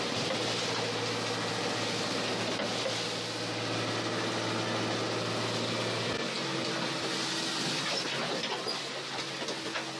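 A small fishing boat's engine runs steadily under way, under a continuous hiss of wind and rushing water. About six seconds in, the engine note drops a little, and a few short clicks and knocks follow near the end.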